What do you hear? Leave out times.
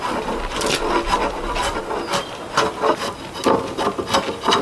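Drawknife scraping and peeling bark from a log in repeated, irregular pulling strokes, with cracking bark and a few dull thumps.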